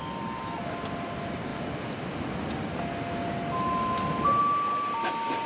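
Former JR 205-series electric commuter train approaching, a steady rumble of wheels on rail. Several high whining tones are held over it, each shifting to a new pitch every second or so. A few sharp clicks near the end, as the wheels come over the rail joints.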